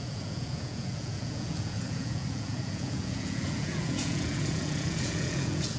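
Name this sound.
vehicle engine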